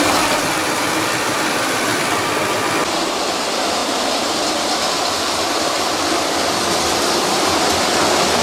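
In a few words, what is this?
train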